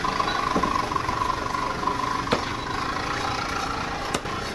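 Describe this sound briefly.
A large curved fish-cutting knife chopping through fish onto a wooden chopping block.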